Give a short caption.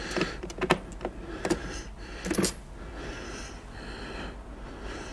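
Steel sockets clinking against each other and their rack rails as they are picked through, in quiet, irregular metallic clicks with a few brief ringing pings.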